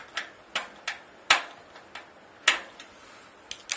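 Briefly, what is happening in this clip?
Irregular sharp clicks and taps of a screwdriver and small screws on a microwave oven's sheet-metal back casing as the cover screws are taken out.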